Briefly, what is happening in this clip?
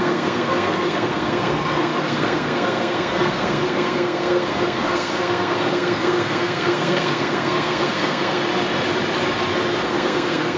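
A Lodge & Shipley 2516 oil-country hollow-spindle lathe with a 20 hp drive, running under power. It makes a loud, steady machine noise with a constant whine in it.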